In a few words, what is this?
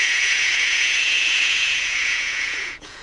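steam locomotive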